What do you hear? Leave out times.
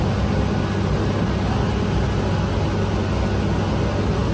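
Large commercial dough mixer running steadily as its arm churns a bowl of bread dough.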